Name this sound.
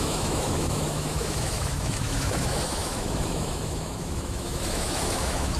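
sea waves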